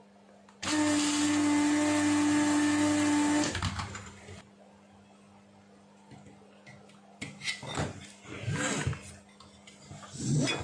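Electric desoldering gun's vacuum pump running steadily for about three seconds, sucking solder from a joint on a circuit board. Later, scattered knocks and rustles as the board and its aluminium heatsinks are handled.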